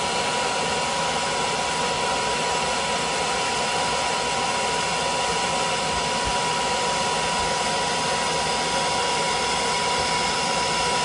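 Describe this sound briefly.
Handheld hair dryer running steadily and blowing into a pet carrier, a constant rush of air with a steady motor whine.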